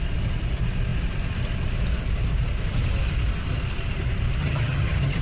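Off-road jeep's engine running steadily under way on a rough dirt track, a constant low rumble heard from on board the vehicle.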